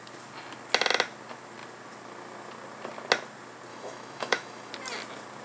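A brief ratcheting creak about half a second in, then a few sharp single clicks and taps, the sounds of someone shifting and handling things at a table.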